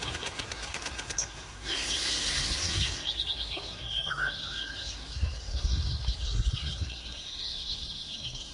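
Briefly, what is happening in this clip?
Small birds chirping and singing: many short calls with quick rising and falling pitch, over a low rumbling background.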